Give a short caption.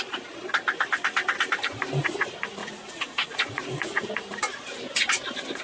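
Cleaver slicing cooked meat on a chopping board, the blade tapping the board in quick runs of light clicks with single taps between.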